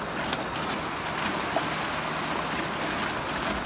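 Steady rushing hiss of a river flowing past a stony bank, with a few faint ticks.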